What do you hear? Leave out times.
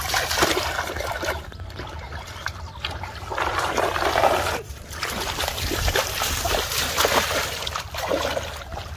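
Shallow river water splashing and sloshing as a wader pushes a plastic basin through it and grabs at fish with bare hands, in several bouts with short quieter gaps between.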